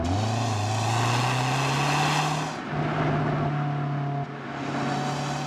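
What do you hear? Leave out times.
MazdaSpeed3's turbocharged four-cylinder engine and exhaust driving on a road: first a noisy stretch of passing car and road noise.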